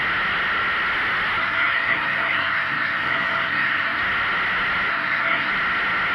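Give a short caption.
Mi-8AMTSh helicopter in flight.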